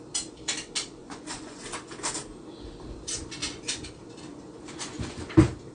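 Dishes, pans and cutlery clinking and knocking on a kitchen counter and stove while food is served onto plates: many light clicks, with one heavier thump about five seconds in.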